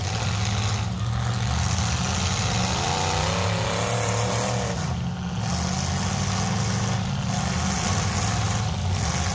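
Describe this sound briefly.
Demolition derby pickup trucks' engines running loudly together.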